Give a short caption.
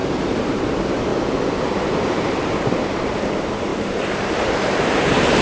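Ocean surf breaking on a sandy beach and washing up the shore.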